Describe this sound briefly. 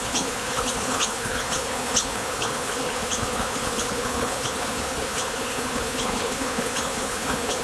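Honeybees buzzing at the entrance of a top bar hive as foragers leave and land: a steady, dense hum with a pitched drone, overlaid by frequent short ticks.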